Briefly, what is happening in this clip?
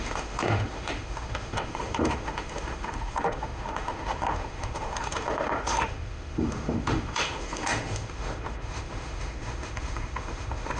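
A screwdriver and loose screws clicking and clattering against the plastic air cleaner housing and metal parts of a Briggs & Stratton engine as the screws are backed out and the housing is lifted off.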